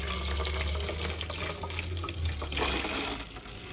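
Milky sulfur-and-water solution being poured from a plastic jug into a plastic spray bottle: a steady trickling and splashing of liquid filling the bottle.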